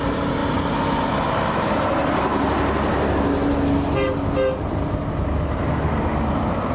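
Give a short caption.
Heavy trucks passing close by with engines running and steady road rumble.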